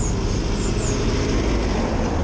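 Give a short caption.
Street traffic at a stop.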